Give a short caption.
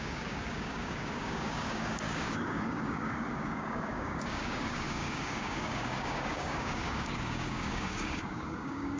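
City street traffic, with cars and vans driving past and tyres on the road.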